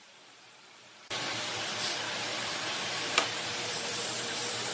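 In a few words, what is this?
knocking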